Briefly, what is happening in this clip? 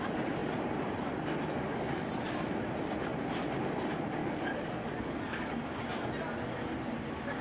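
A JR West Series 115 electric train running along the track, heard from inside a passenger car: a steady rumble of wheels on rail.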